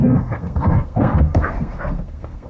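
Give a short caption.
Dogs growling and grumbling during rough play: a run of short growls.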